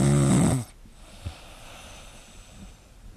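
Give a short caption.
Snoring.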